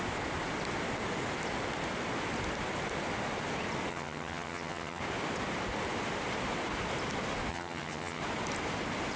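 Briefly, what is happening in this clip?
Steady rushing outdoor noise with a few faint, short high ticks scattered through it, more of them late on.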